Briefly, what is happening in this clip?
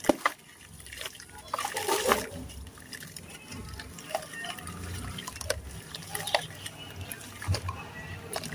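Wet sand crumbled by hand into a basin of muddy water.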